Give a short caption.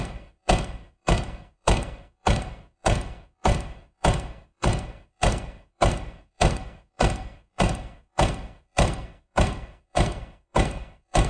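A car door being shut with a solid, deep thunk. The same slam repeats over and over at a steady, quick pace, each one dying away fast.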